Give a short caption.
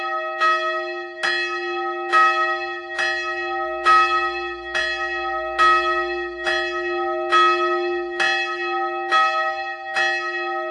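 A single 135 kg church bell with an E strike note, cast in 1927 by László Szlezák, swinging on a hand-pulled rope.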